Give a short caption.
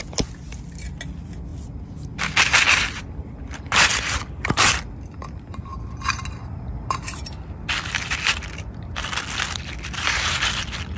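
A pull-tab tin of wet cat food being opened and emptied onto a plastic sheet: scattered clicks and metal cracks.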